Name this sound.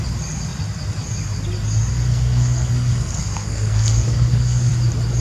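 insects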